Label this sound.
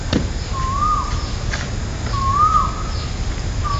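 bird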